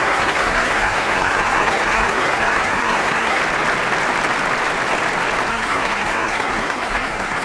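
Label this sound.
applause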